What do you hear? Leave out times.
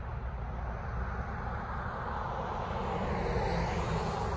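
A road vehicle passing by.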